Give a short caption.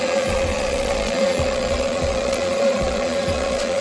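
Canister vacuum cleaner running steadily, a constant motor whine over rushing air.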